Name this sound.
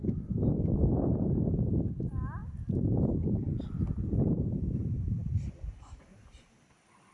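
children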